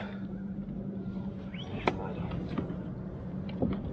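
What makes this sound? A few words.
fishing gear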